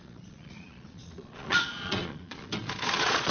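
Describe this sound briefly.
Snack vending machine delivering a bag of chips: a quick run of knocks as the bag drops from its spiral into the bin.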